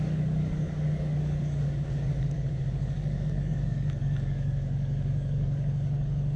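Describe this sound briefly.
Rewaco trike's engine running steadily under way.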